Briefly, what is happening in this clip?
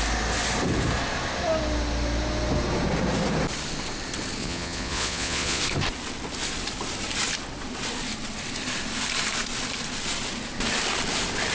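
Busy food-stall kitchen ambience: utensils and dishes clattering and knocking, with background voices under a steady hiss.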